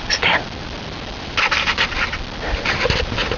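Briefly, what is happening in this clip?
Hushed whispering in short, breathy bursts.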